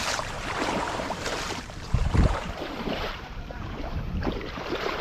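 Legs wading through thigh-deep water, with repeated sloshing splashes, one with each stride, and a heavier low thump about two seconds in.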